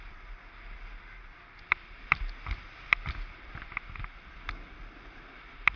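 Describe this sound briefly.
Snowboard sliding and carving over groomed, hard-packed snow, heard through a helmet-mounted GoPro: a steady scraping hiss from the base and edges, broken by frequent sharp clicks and knocks.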